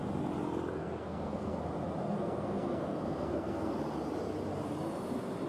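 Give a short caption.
Road traffic driving past: bus and car engines running, rising and falling in pitch as they pass, with horn toots.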